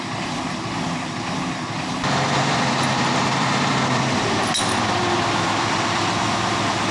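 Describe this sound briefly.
Heavy diesel truck engines running steadily.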